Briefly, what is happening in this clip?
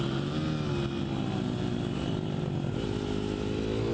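Pit bike's small single-cylinder engine revving up and down hard on the throttle, its pitch rising and falling again and again as the rider accelerates out of corners and backs off into the next.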